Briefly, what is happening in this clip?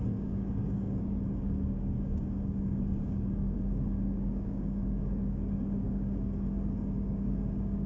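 Scania OmniCity city bus heard from inside while under way: a steady engine drone with a strong low hum.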